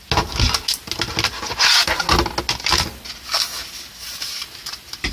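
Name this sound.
die-cutting machine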